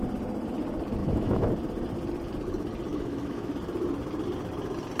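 Lift-hill chain of a Bolliger & Mabillard inverted roller coaster running steadily as the train is hauled up the hill, a continuous mechanical rumble. Near the end a brief high-pitched squeal cuts in.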